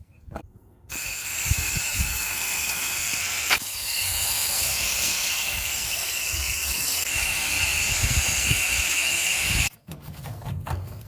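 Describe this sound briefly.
Water spraying from a garden hose nozzle onto an air conditioner's condenser coil, rinsing it from the inside out.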